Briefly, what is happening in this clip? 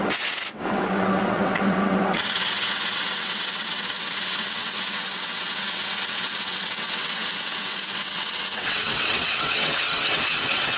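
Hand wire brush scrubbing flux-core welds on steel, cleaning off slag and spatter. The sound is broken up by cuts.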